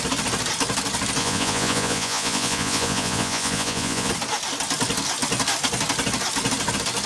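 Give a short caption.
Worn 1.6-litre turbo diesel being started in the cold.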